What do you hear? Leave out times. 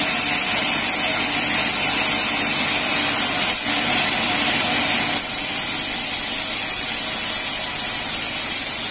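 Sawmill band saw running steadily and cutting through a teak log fed along its table, a constant loud hiss.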